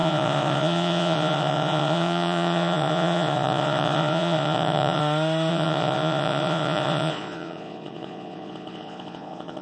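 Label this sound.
chainsaw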